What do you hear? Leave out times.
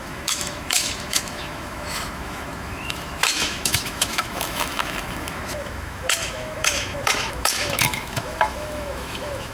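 Hatchet splitting a stick of wood into kindling on a chopping stump: many sharp, irregular blows of the blade into wood, some in quick pairs.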